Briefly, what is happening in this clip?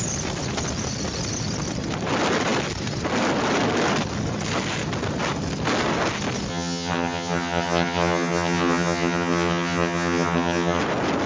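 Wind buffeting a cellphone's microphone on a moving motorcycle, over the motorcycle's engine running steadily, with gusts that rise and fall.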